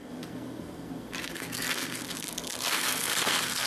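Clear plastic film being peeled back off a frozen-dinner tray, crinkling. It starts about a second in and is loudest near the end.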